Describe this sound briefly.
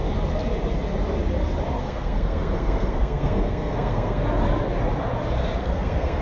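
Steady low rumbling background noise, loudest in the bass, with no distinct events.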